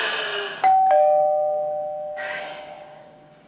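A doorbell chimes a two-note ding-dong about half a second in, a higher note then a lower one, both ringing out and fading over a couple of seconds. Before it, the tail of a woman's scream trails off.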